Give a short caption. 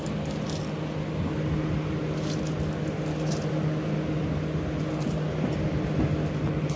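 Metal handcuffs clinking and clicking as they are fitted around a wrist and ankle.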